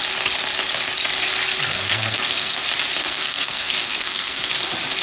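An egg frying in hot oil in a frying pan beside pieces of chicken adobo: a steady sizzle with many small crackles.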